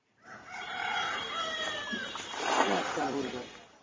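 A rooster crowing once, a single call of about three seconds that falls in pitch partway through.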